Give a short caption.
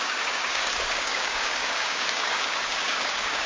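Woodland brook flowing and babbling in a steady, even rush, the gentle rushing made by air bubbles mixed into the moving water.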